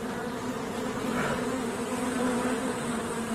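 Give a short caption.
Honey bees buzzing: a steady wingbeat hum with a low note and higher overtones, swelling slightly now and then.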